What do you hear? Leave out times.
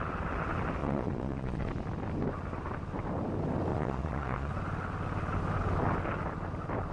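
Yamaha Virago XV1100's air-cooled V-twin engine running on the move, with wind buffeting the microphone.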